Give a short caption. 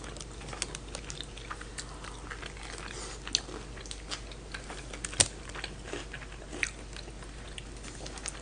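A person chewing and biting food close to the microphone.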